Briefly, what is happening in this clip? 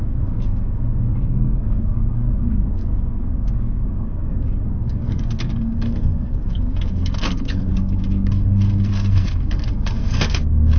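A car's engine idling, heard inside the cabin as a low, steady rumble.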